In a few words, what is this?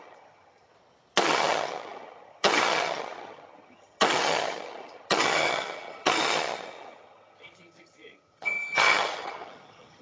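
pistol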